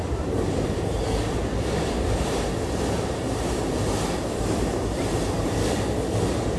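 A train running past on elevated tracks: a steady low rumble with a rushing noise over it.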